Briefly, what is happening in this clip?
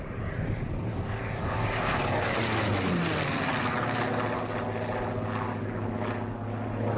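F4U-4 Corsair's Pratt & Whitney R-2800 Double Wasp 18-cylinder radial engine and propeller at power in a close pass.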